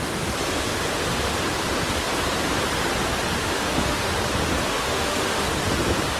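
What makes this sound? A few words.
river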